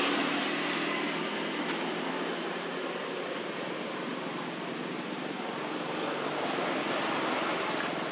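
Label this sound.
ambient noise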